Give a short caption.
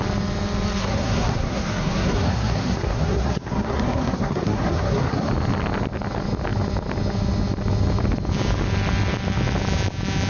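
Camera drone's motors and propellers humming steadily.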